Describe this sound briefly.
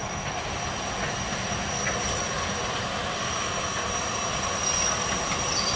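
LMS 8F 2-8-0 steam locomotive No. 48624 hauling passenger coaches, growing steadily louder as it approaches: a hiss of steam over the rumble of the train on the rails.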